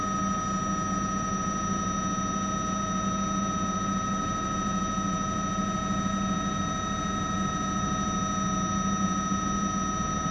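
Steady mechanical drone with several constant high whining tones over a hiss, typical of a news helicopter's turbine and gearbox heard on the aerial camera's feed.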